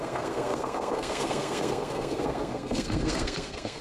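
Fat-tyre mountain bike coasting over a dirt trail covered in dry leaves: steady tyre and leaf noise with the bike rattling. There is a louder clattering jolt about three seconds in, and the noise eases off near the end as the bike slows on grass.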